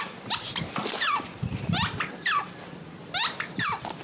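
A dog's rubber squeaky ball squeaking over and over as she bites down on it, about ten short squeaks, each falling in pitch, in irregular quick clusters.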